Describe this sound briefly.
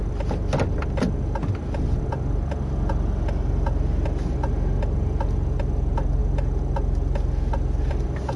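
Inside a car's cabin during a slow reverse parallel park: the engine runs low and steady under a faint, regular ticking of the turn-signal indicator.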